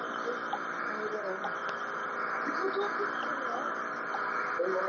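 Steady hiss of a TV broadcast taped onto an audio cassette through the TV's speaker, with faint, indistinct voices in the background.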